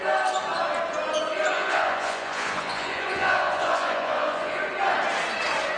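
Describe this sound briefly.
Basketball game in a gym: players and spectators calling out over one another, with a basketball bouncing on the hardwood floor.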